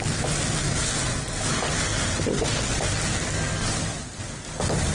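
Mashed potato and semolina mixture sizzling in a nonstick frying pan while a silicone spatula stirs and presses it, as it cooks down into a dough.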